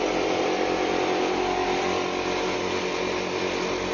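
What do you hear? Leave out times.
Three small 2 HP portable piston air compressors running together, their motors and pumps going steadily with a fast low pulsing from the piston strokes.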